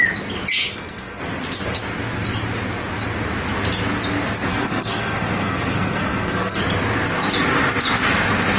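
Caged pleci dakun white-eye singing: a long, rapid run of short, high, falling chirps. A lower whistled glide sounds at the very start, and a sharp click about half a second in.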